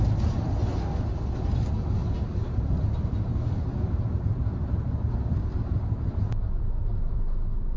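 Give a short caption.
Road noise inside a Honda Step WGN Spada e:HEV minivan cruising on an expressway: a steady low tyre and road rumble.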